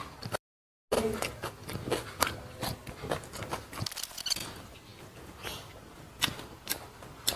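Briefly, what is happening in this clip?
Close-miked chewing and lip-smacking of a person eating with her hands, a steady run of short sharp mouth clicks and smacks.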